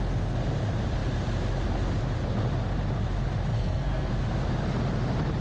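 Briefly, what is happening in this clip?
2015 Harley-Davidson Dyna Low Rider's Twin Cam 103 V-twin running at speed under heavy wind rush.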